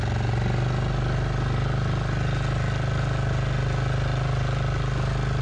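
Dinghy outboard motor opened up to speed, then running steadily at higher revs while towing, with water rushing along the hull.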